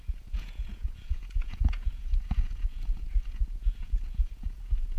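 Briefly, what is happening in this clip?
Mountain bike rolling over a dirt singletrack, heard through a bike-mounted action camera's microphone: dense, irregular low thumps from trail bumps and wind buffeting, with a faint hiss above.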